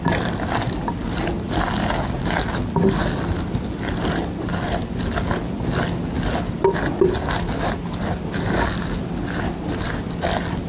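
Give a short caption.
A plastic spoon stirring and mashing rice in a glass bowl: a steady run of quick scrapes against the glass, with the sticky rice squelching and sharper clicks here and there.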